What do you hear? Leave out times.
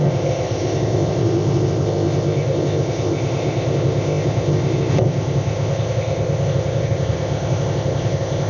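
Rikon bandsaw running with a steady motor hum while a thick block of wood is fed through the blade.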